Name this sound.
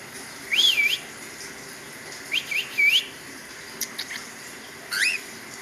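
cockatiel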